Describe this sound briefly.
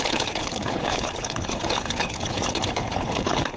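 Mountain bike descending a loose gravel and stone track: tyres crunching over the stones and the bike knocking and rattling over bumps, with wind rushing over the camera microphone.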